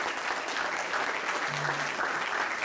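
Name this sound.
applause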